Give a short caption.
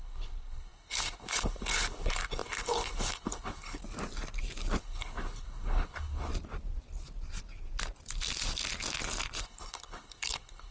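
Dry, crunchy bar soap strips and cubes being snapped and crushed between the fingers.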